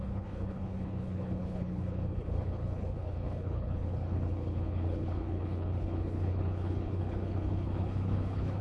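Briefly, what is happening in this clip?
Motorcycle engine running through a stock muffler on an Akrapovic header while riding.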